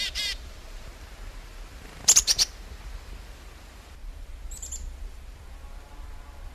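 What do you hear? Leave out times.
Black-capped chickadees calling several times. Each call is a high opening note, and most run on into a quick string of buzzy "dee" notes: the chick-a-dee-dee call.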